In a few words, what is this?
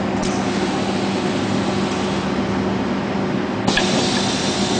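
industrial machine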